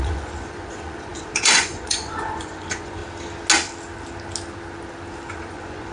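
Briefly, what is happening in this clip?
Eating sounds.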